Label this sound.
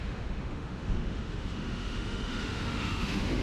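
car tyres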